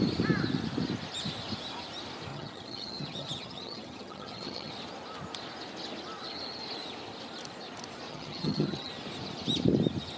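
Birds calling outdoors: short, high, arched notes repeating about once a second. Two louder low bursts come near the start and again near the end.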